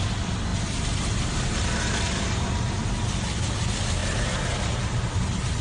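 Steady road-vehicle noise heard from inside a car: a low engine and road rumble with an even hiss over it.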